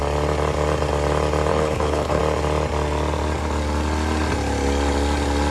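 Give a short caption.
1972 Evinrude 40 HP Norseman outboard, a two-cylinder two-stroke, running with its cowl off.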